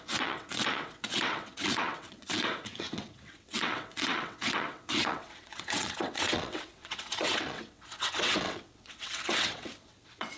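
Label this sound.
knife chopping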